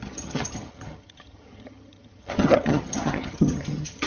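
Siberian husky agitated by a clothespin clipped to her tail: short whining vocal sounds and scrambling, with metallic jingling, loudest from a little past halfway in.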